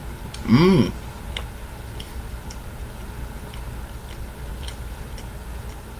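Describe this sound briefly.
A person chewing a mouthful of soft sandwich with the mouth closed: faint, irregular mouth clicks over a steady low hum.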